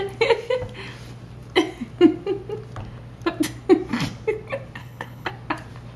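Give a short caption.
A baby's short grunts and little vocal sounds with mouth clicks while she is spoon-fed rice cereal.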